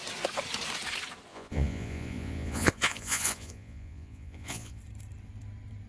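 A car tyre rolling slowly over soft things and crushing them: first a block of green slime, then a row of filled food sachets that burst with a few sharp pops, over the car's low steady rumble.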